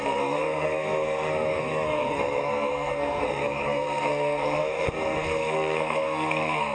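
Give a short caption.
Tricopter's three electric motors and propellers whining in flight, heard from the onboard camera.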